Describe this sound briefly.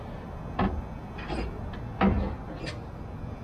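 A light airplane's control stick assembly being fitted by hand into its bearing blocks, knocking against the brackets and wooden frame: about five short knocks and clicks.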